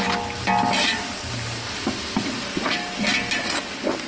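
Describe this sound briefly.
Metal ladle stirring and scraping a tomato, curd and green chilli masala around a large metal pot, repeated irregular scrapes over a steady sizzle of frying.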